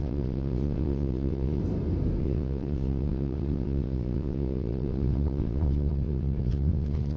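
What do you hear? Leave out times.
Airbus A320 airliner heard from inside the passenger cabin.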